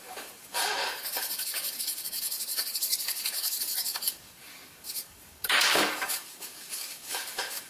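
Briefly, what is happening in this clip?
Scraping and rubbing as old glue residue is cleaned off the small metal light-guide socket of a dental curing light, mostly faint and irregular.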